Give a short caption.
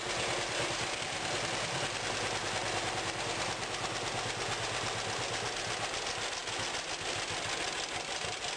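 1941 John Deere B's two-cylinder gasoline engine running steadily, its firing pulses coming as a fast, regular beat.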